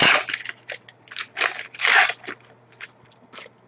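Hands handling trading cards and a foil pack wrapper: a run of quick clicks and snaps with a few short rustling swishes, the loudest about half a second in.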